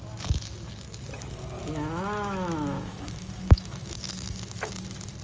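Pancake batter frying and sizzling in oil in a nonstick pan, with a metal spatula clicking against the pan, sharpest just before three and a half seconds in. A person's drawn-out hum of approval rises and falls at about one and a half seconds in.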